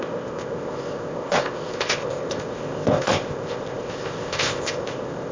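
A few sharp clacks and knocks of small objects being handled and set down on a counter. The loudest comes about three seconds in, with a quick second knock just after it; softer rustling follows.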